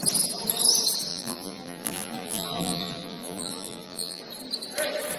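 Basketball sneakers squeaking on a hardwood court in short, high squeaks that come and go, with scattered sharp knocks from play.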